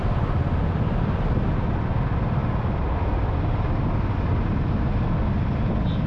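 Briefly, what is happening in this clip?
Steady wind and road noise of a motorbike riding through city traffic.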